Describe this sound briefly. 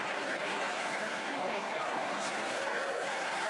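Sport compact race cars' engines running on a dirt oval, several engine notes rising and falling as the cars circle.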